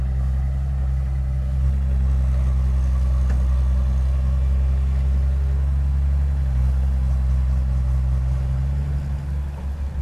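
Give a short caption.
Excavator's diesel engine running steadily with a low, even drone.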